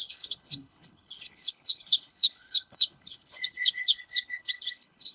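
Parrot crossbill chicks begging to be fed: a rapid, continuous series of short, high chirps, several a second. From the middle on, the chirps become arching call notes.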